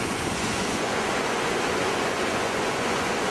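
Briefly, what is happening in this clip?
The Iguaçu Falls' massive torrents crashing into the gorge in a steady, dense roar of rushing water. The higher hiss brightens and dulls a few times.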